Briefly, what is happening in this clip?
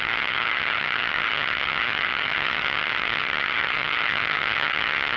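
Steady wind rush over the microphone of a motorcycle riding at a constant speed, with the Yamaha XVS1300A Midnight Star's V-twin running beneath the wind noise.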